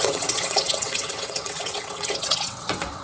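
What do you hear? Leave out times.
Wooden spoon stirring rice in a stainless steel pot of hot water, the water swishing and sloshing, with a few light knocks of the spoon on the pot.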